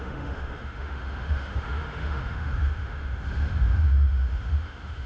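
A Sea-Doo Spark jet ski's three-cylinder four-stroke engine running, with water rushing under the hull. Heavy wind buffeting on the microphone swells and falls over it and is loudest about three and a half to four and a half seconds in.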